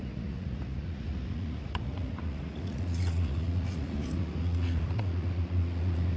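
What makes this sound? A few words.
engine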